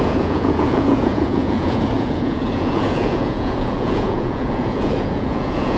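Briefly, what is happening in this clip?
Freight train passing at speed.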